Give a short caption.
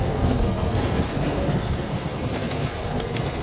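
Heavy rain falling steadily on a tin roof.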